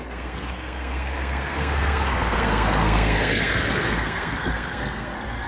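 A road vehicle passing by, its noise swelling to a peak about three seconds in and then fading, over a steady low rumble.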